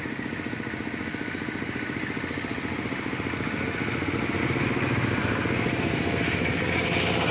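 Motorcycle engine running with an even pulsing, growing steadily louder from about two and a half seconds in as it approaches.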